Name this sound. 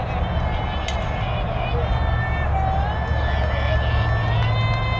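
softball bat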